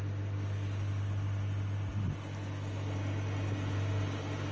Sound effects > Objects / House appliances
Microwave turning on and running. Recorded with my phone.